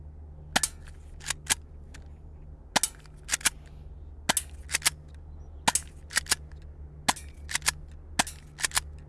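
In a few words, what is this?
airsoft pistol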